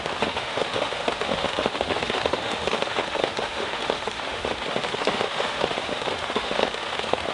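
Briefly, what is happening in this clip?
Steady rain falling, a dense patter of raindrops.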